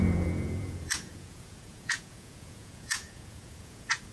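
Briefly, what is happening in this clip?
Eerie film score fading out.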